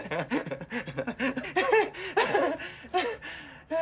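A man laughing hard in rapid, choppy bursts, his pitch bouncing up and down. About three and a half seconds in he lets out one long held note that slowly falls in pitch.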